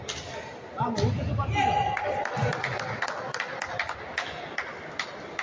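Table tennis balls clicking irregularly against bats and tables from rallies going on at several tables around a sports hall, with people's voices in between.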